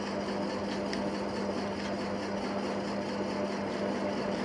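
Steady low background hum on one unchanging pitch, over a faint even hiss.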